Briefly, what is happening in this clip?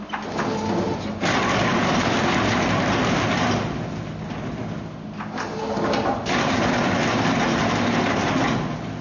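Pomeke pomegranate separator machine running through its cycle: a low steady hum.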